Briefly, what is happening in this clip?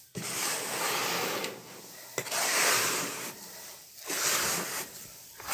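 Dry chicken feed, a mix of cracked grain and soy meal, being stirred by gloved hands in a plastic tub.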